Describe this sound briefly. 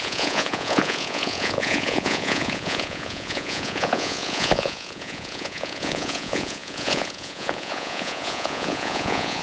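Mountain bike riding over a rough, muddy trail: a continuous clatter of knocks and rattles over steady rolling noise.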